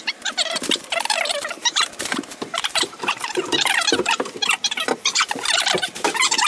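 Fast-forwarded footage audio: rapid, high-pitched chattering that sounds like sped-up voices, mixed with quick clicks and clatter.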